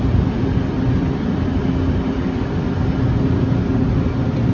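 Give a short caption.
Steady engine noise and hiss of an aircraft in flight, heard from on board, with a low hum underneath.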